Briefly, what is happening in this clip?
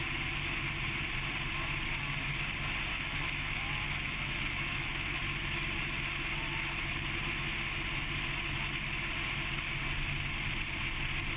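Motorcycle cruising at steady interstate speed.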